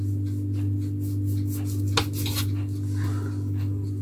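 Knife sawing through a rolled log of puff pastry dough on a marble worktop: soft rubbing strokes with one sharper tap about two seconds in, over a steady low hum.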